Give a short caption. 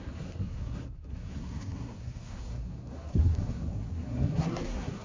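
A sheet of plain white paper being handled, bent and flexed close to the microphone.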